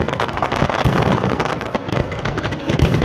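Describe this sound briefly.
Aerial fireworks display: rapid crackling and popping from shell bursts, with heavier bangs in places.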